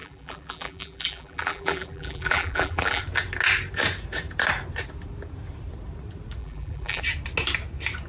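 Scissors snipping through the spiny shell of a king crab leg: a quick run of sharp snips and cracks, then a pause, then a few more snips near the end.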